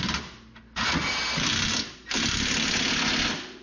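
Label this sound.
power tool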